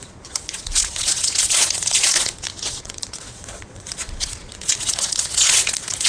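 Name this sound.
foil wrapper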